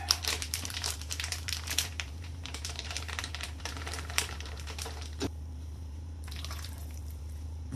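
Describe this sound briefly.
Flour bag crinkling as bread flour is shaken out of it onto raw chicken pieces in a stainless-steel bowl.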